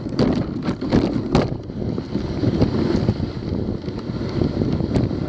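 Dog sled moving along a snowy trail: a steady scraping hiss of the runners over snow, with wind on the microphone and a few sharp knocks and clicks as the sled jolts.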